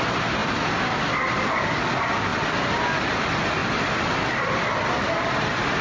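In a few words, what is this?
dog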